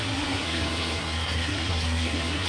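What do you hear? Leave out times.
Steady mechanical hum with one held tone over a low rumble, unchanging throughout.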